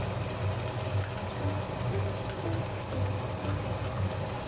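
Chicken strips frying in oil in a nonstick pan: a steady sizzle, with a raw egg cracked into the middle.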